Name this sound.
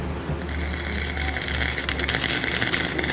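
welding arc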